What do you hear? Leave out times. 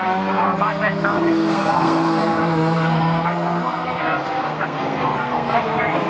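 Rallycross cars' engines revving hard and changing gear as they race around the circuit. Several engines run at once, their pitches rising and falling, with some tyre squeal.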